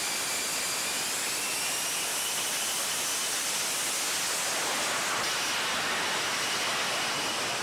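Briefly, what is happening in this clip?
F-35B Lightning II's jet engine running at high power, a loud rush with a high turbine whine on top, as the jet hovers for a vertical landing. The whine slides down in pitch a couple of times.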